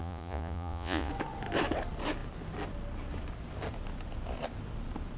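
Zipper of a hard-shell sunglasses case being pulled open in several short pulls, most of them close together about one and a half seconds in, with a few more after.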